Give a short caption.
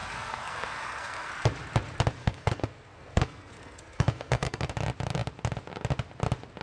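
Aerial fireworks display: shell bursts going off with bangs and dense rapid crackling that comes in waves.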